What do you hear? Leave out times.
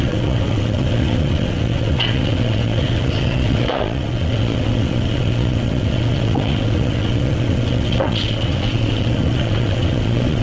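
Steady low room hum from machinery, with a few sharp clicks scattered through it, three of them standing out.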